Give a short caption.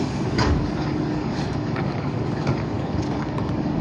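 Freightliner M2 garbage truck revving up to drive the NewWay Viper rear loader's hydraulic packer.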